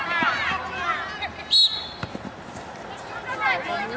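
Raised voices of sideline spectators, then about two seconds in a short, loud, shrill referee's whistle blast, which stops play after a player goes down in a challenge.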